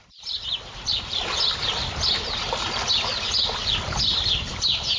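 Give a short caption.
Small birds chirping in rapid, high, quick notes over steady running water.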